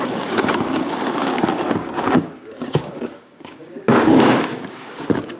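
Cardboard case of trading-card boxes being torn open: a long crackling rip of about two and a half seconds, then a shorter, louder rip of the cardboard about four seconds in.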